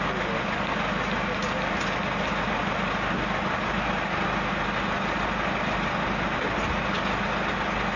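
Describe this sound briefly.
A minibus engine idling steadily.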